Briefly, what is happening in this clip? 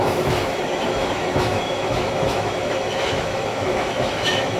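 London Underground 1973 Stock train running, heard from inside the car: a steady rumble with a traction-motor whine that slides in pitch.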